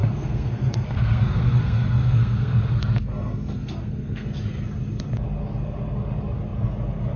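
Passenger train running, heard from inside the carriage: a steady low rumble of wheels on rails, with the higher hiss easing off about two and a half seconds in and a few faint clicks.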